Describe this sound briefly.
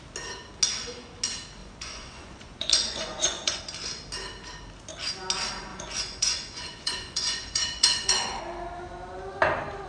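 Kitchen clatter: a utensil clinking and scraping against a bowl in short irregular knocks, coming thick and fast in two busier spells, as food is scooped out and tipped into a glass jar.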